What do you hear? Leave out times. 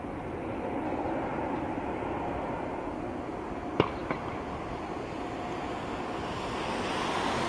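Jet engine noise of a Boeing 777-200 climbing away after takeoff.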